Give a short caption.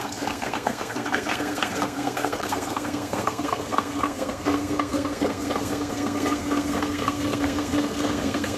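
Electric meat grinder's motor running steadily under load as it grinds jelly, a constant loud hum.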